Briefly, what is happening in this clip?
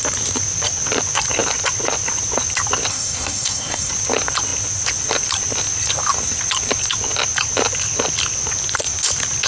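Crunching bites and chewing of a crispy deep-fried chicken drumstick.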